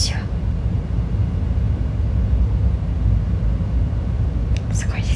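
A woman's soft whispered speech and breaths, one brief breathy burst at the start and another about four and a half seconds in, over a steady low hum.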